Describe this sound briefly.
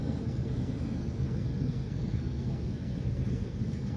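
Freight train cars (covered hoppers, gondolas and tank cars) rolling past on steel wheels, a steady noise of wheels on rail. Under it.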